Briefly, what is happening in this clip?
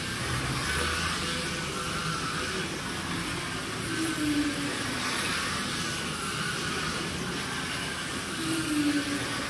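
Slot cars running laps on a Carrera track: small electric motors whining and the cars rattling along the plastic slots, the whine rising and falling over and over as the cars speed up on the straights and slow for the corners.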